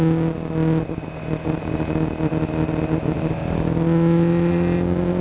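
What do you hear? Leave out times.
Motorcycle engine running while riding at speed.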